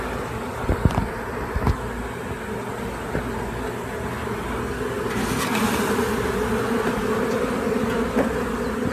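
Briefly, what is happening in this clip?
A swarm of honey bees buzzing steadily close by as the cluster on a post is worked down into a hive box.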